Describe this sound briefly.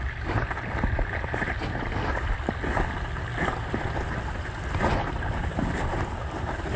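Footsteps on ice and snow, a run of short, irregular crunches over a steady background rush.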